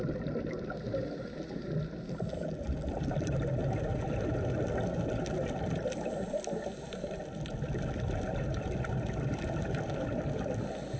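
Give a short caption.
Scuba diver breathing through a regulator, heard underwater.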